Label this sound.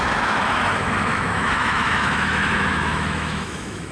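vehicle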